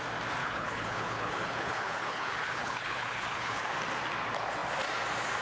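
Steady rushing noise of hockey skates scraping and carving the ice during play, over a low steady hum, with a few faint clicks.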